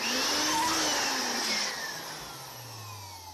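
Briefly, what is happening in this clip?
Handheld electric dust blower switched on, its motor spinning up with a loud rush of air as it inflates a balloon on its nozzle.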